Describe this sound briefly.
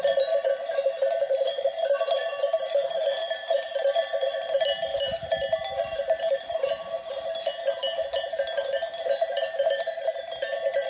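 Many sheep bells jangling without a break from a grazing flock.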